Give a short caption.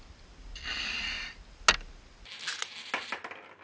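Wind rumble on the microphone beside a kayak.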